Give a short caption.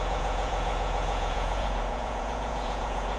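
John Deere compact tractor's diesel engine running steadily while the front loader raises and tilts the bucket carrying clamp-on pallet forks.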